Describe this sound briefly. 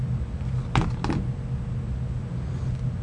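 Plastic action figures being handled: a few soft clicks and taps scattered through, over a low steady background hum.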